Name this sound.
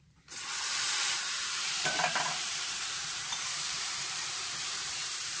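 frying food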